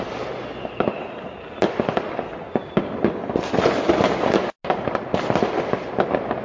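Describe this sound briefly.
Fireworks going off in many overlapping pops and bangs.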